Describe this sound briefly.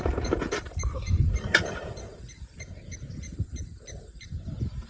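Young African elephant eating feed out of a bucket.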